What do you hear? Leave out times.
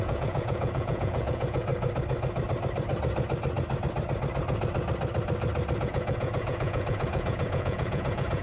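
Motorized outrigger boat's engine running steadily at an even, fast pulse, pushing the boat along at trolling speed.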